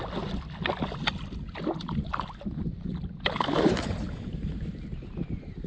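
Wind rumbling on the microphone, with small waves lapping and slapping at the water's edge. A brief louder rush comes about three and a half seconds in, and the wind eases toward the end.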